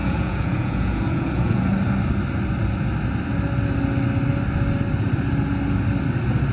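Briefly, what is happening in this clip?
Kobelco SK200 hydraulic excavator's diesel engine running steadily under working load as the machine swings and dumps a bucket of soil. Its pitch shifts a little as it works.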